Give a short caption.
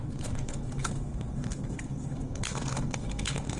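Small clear plastic packet crinkling and tearing, with scattered light clicks and taps as tiny heat sinks are unpacked and handled on a wooden table, over a steady low hum.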